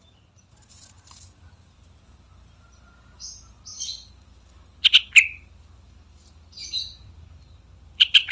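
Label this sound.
bulbul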